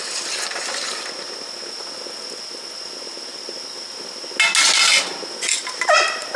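A spoon scraping faintly as it stirs beans in a large stainless steel stock pot, over a steady high whine. About four and a half seconds in, a dog barks sharply four or five times.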